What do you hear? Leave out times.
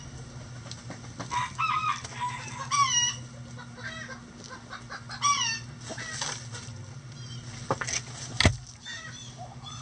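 A flock of backyard chickens clucking and squawking in short, repeated calls.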